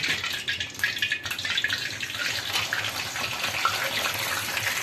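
Hot oil sizzling with many small pops in a black iron karahi as a steamed, marinated lamb leg is shallow-fried.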